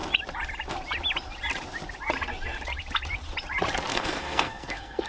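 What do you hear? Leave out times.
Young turkey poults peeping over and over in short, high, rising chirps.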